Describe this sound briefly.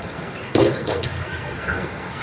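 Philippine peso coins clicking and clinking against each other as they are counted by hand and stacked on a wooden table, in irregular clusters of sharp clicks.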